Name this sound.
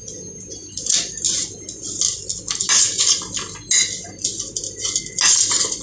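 spoon and bowl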